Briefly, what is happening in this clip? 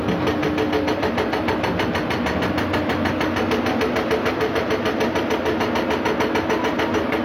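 Tracked excavators' diesel engines running under load, with the rapid, steady hammering of a hydraulic rock breaker breaking hard rock.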